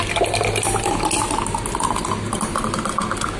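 Thick muskmelon milkshake poured from a blender jar into a glass, gurgling and splattering, its note rising as the glass fills.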